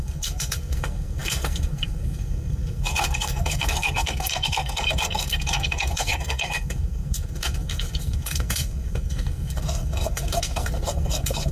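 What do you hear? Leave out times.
A knife scraping the seeds out of a halved green papaya.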